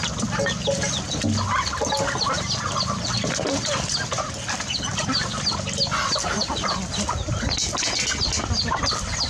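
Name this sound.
chicken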